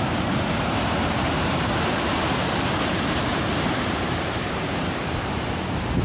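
Ocean surf washing up onto a beach, a steady rushing hiss of breaking waves and foam. Near the end, wind starts buffeting the microphone with low rumbles.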